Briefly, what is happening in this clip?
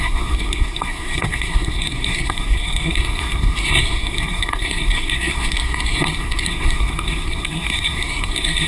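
Mountain bike riding along a snow-covered road: the tyres give a steady hiss in the snow.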